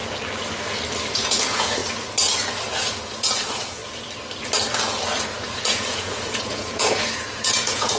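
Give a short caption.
Raw chicken pieces sizzling in hot spiced yogurt masala in a metal kadai.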